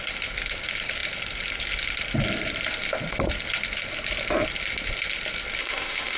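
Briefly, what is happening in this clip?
Underwater ambience heard through a camera housing during a breath-hold wait: a steady faint crackling hiss, broken by a few dull knocks.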